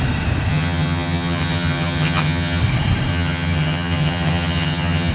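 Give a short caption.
Double-stack intermodal freight train's loaded well cars rolling past close by: a steady rumble of steel wheels on rail.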